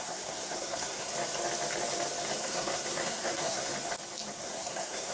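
Saucepan of potatoes boiling on the stove, a steady bubbling noise that does not let up, with a few faint clicks over it.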